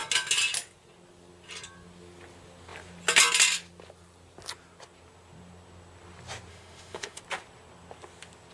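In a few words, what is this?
sheet metal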